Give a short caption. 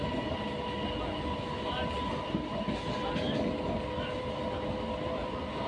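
Suburban electric train running at speed, heard from its open doorway: wheel and rail noise under a steady high whine.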